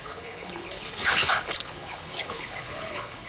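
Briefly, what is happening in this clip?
Chickens clucking close by, over the soft chewing and sharp mouth smacks of someone eating by hand.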